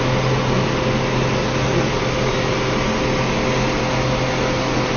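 Steady low hum with a constant hiss, unchanging throughout: background room noise of the kind a fan or running appliance gives, with no other sound.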